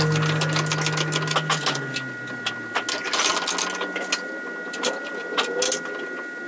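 Scattered light clicks and taps of hand work on the car's front end as parts are fitted back on, irregular with a few sharper knocks, over a faint steady high-pitched tone.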